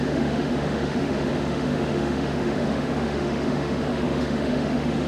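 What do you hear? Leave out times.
TYM T474 compact tractor's diesel engine running steadily.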